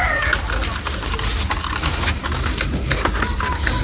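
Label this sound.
rooster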